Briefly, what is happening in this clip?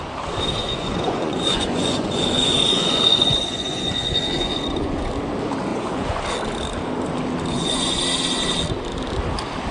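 Surf washing in with wind buffeting the microphone, a steady rushing noise.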